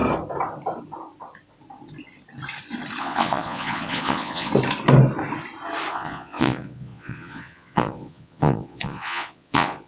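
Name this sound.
water pouring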